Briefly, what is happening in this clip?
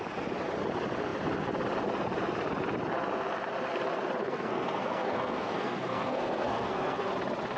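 Westland Sea King helicopter flying past: steady, continuous rotor and twin turboshaft engine noise, with a faint whine running through it.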